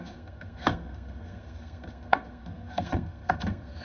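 Kitchen knife cutting carrots on a wooden cutting board. There are several sharp knocks at an uneven pace as the blade goes through each piece and strikes the board.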